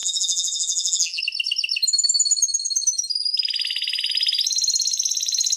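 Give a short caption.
Domestic canary singing.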